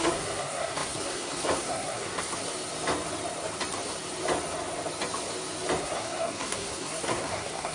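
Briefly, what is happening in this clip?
Automatic row welding machine for 2 mm breeding wire mesh running.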